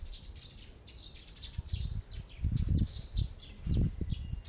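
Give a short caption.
Songbirds chirping and singing, with many short high notes following one another. A few brief low rumbles come and go underneath.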